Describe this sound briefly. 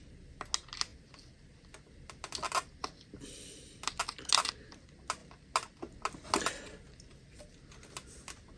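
Small plastic clicks and rattles from hands working a wheel on and off the hub of an RC car, with short handling noises in scattered clusters.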